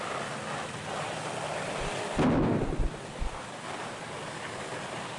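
Steady rushing hiss of a fire hose stream pouring water onto a burning building. About two and a half seconds in comes a burst of heavy low thumps lasting about a second.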